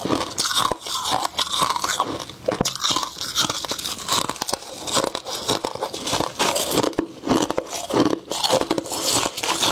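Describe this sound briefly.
Freezer frost being bitten and chewed, close-miked: dense, crackly crunching with no pause.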